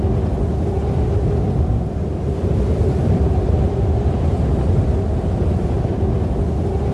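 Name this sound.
soundtrack drone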